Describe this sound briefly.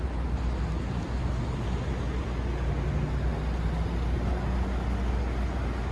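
City street traffic noise: a steady low rumble of passing vehicles.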